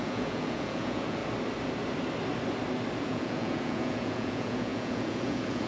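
Steady whir of air-conditioning units running, an even rushing noise with a faint low hum and no breaks.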